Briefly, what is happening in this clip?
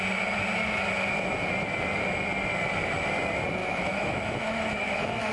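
Walkera QR X350 quadcopter's electric motors and propellers heard from its onboard camera.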